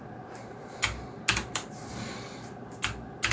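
Keys being pressed on a Geekstar x Deck Hassium Pro 108 mechanical keyboard with clicky blue switches: a scattering of separate sharp clicks in small irregular clusters, starting about half a second in.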